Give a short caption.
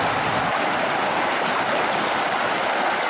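A shallow river running fast over a stony bed: a steady, even rush of water.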